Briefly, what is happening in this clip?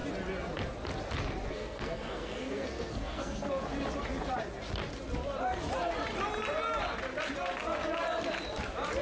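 Indistinct shouting from people around an MMA cage, with a few sharp smacks of strikes landing.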